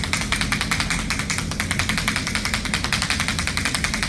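Handheld sound-trigger device held against a horse's body, giving a rapid, even run of sharp clicking taps, about ten a second.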